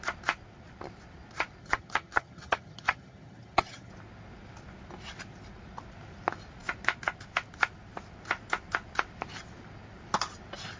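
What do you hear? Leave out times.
Chef's knife dicing peeled apple on a wooden cutting board.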